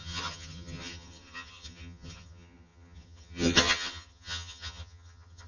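A person breathing hard, with light rustling and crunching and one louder crunch about three and a half seconds in.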